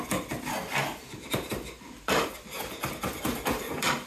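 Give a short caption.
Hand scraping and rubbing on the red oak of a cutting board, in quick, irregular strokes with no motor running.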